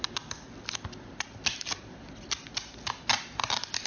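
Irregular sharp plastic clicks and snaps from a clear Blu-ray case as fingers pry at the security piece clipped on its top edge, coming in quick clusters about three seconds in.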